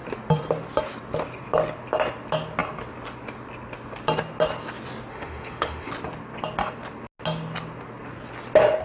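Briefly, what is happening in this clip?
Wooden spoon scraping and knocking against a large stainless-steel bowl in bursts of quick strokes, scraping up the last of the rice.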